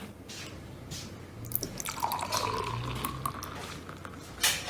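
Beer poured from an open can into a glass, the pour splashing and gurgling into the glass from about two seconds in. A short louder noise follows near the end.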